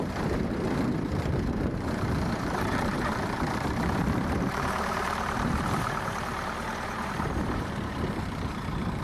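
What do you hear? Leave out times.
Zetor 7245 tractor's four-cylinder diesel engine running as it reverses a tipping trailer, its note changing with the manoeuvring.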